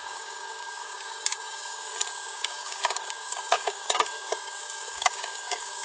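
Breaded chicken pieces deep-frying in a pot of hot oil: steady sizzling with sharp crackles and pops that grow more frequent about a second in.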